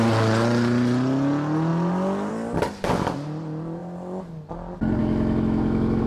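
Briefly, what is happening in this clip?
Small hatchback rally car engines revved at a stage start.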